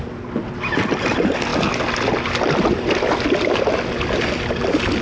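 Water sloshing and splashing, a dense crackle of small splashes that sets in about a second in and keeps on.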